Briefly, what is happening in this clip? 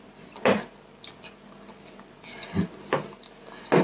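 Sharp plastic knocks and clicks from a toddler's straw sippy cup being set down on a high-chair tray and handled.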